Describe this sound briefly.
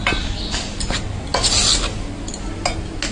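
Steel spoon stirring dry gram flour in a stainless steel bowl: soft scraping and rubbing, with scattered clicks of the spoon against the bowl.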